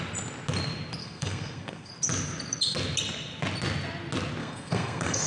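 A basketball dribbled on a hardwood gym floor, bouncing steadily about once every two-thirds of a second, with short high squeaks of sneakers on the floor in between.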